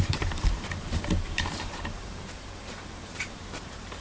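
Hands petting and scratching a cat's neck fur around its fabric collar: soft rubbing with a quick run of light clicks and knocks in the first couple of seconds, then quieter rubbing with one more click.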